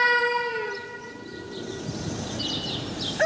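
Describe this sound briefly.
Long, drawn-out, high vocal cries in a tragic cải lương scene, the names of the lovers called out.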